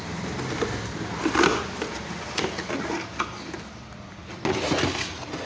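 A cardboard charger box scraping and knocking against the plastic under-seat storage compartment of an electric scooter as it is handled and lifted out, with a few scattered knocks.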